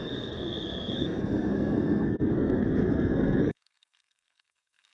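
Wind rush and traffic noise on a moving rider's camera microphone at speed, with a high steady whine through the first second. It cuts off abruptly about three and a half seconds in, leaving near silence with a few faint clicks.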